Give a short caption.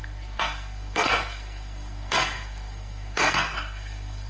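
Metal serving spoon clinking against a stainless steel sauté pan as creamy fettuccine is stirred and lifted.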